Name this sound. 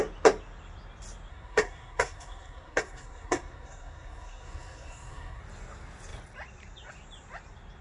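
woodpecker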